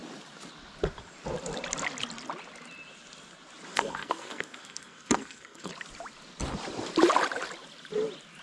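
Paddle strokes from a packraft: the paddle blades dipping and splashing in the water in irregular spells, with drips and a few sharp knocks.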